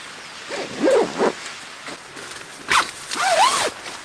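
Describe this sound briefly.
Tent door zippers being run open in a series of short pulls with brief pauses between them, mixed with the rustle of nylon tent fabric as the door and mesh panels are handled.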